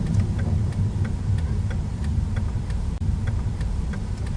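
A car's turn-signal indicator ticking evenly, about three ticks a second, over the low rumble of the engine and tyres as the car makes a right turn.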